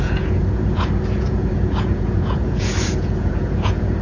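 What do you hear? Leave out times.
Ultra fine point Sharpie marker scratching on drawing paper in short quick strokes, inking fur lines.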